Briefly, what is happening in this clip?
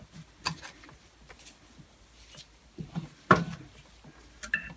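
Scattered small metal clicks and ticks of a circlip and circlip pliers being worked down the shaft of a Honda Pro mower roller unit to seat the clip in its groove.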